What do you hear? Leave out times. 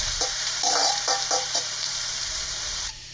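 Hot oil sizzling in an aluminium pot as chopped leafy koyagura greens are tipped in and stirred with a perforated metal spoon, with quick clicks and scrapes of the spoon against the pot.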